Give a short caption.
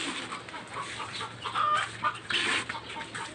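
Chickens clucking.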